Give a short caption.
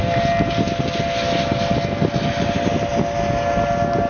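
Outdoor tornado warning siren sounding a steady two-note tone that holds without rising or falling, with wind buffeting the microphone underneath.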